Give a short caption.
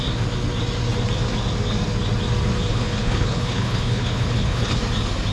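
Off-road vehicle engine running steadily while driving.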